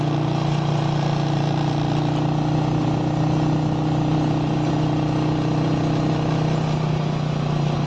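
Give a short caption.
Motorcycle engine running steadily while riding.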